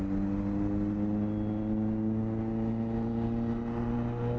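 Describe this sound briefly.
Kawasaki Z900's 948 cc inline-four engine pulling under throttle, its note rising steadily as the bike accelerates through a gear.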